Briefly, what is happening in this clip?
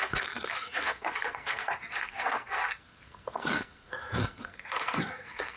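Hands rummaging in a plastic board-game box insert, picking up loose cardboard tokens: irregular clicks and rustles of small cardboard pieces, cards and paper against the plastic.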